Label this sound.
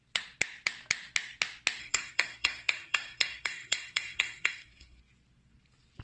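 kitchen utensil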